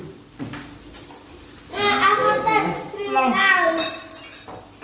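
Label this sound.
utensils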